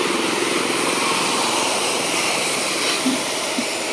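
Steady outdoor background hiss, with two faint ticks a little over three seconds in.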